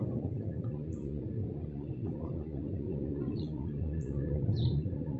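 A few short, high bird chirps over a steady low rumble of outdoor background noise.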